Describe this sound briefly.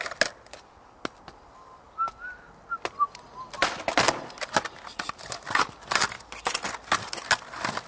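Skateboard on rough asphalt: a run of scattered sharp clacks as the board is knocked and popped against the ground.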